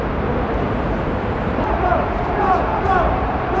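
Steady pitch-side ambience from an empty football stadium, with faint, distant shouts from players on the pitch between about two and three and a half seconds in.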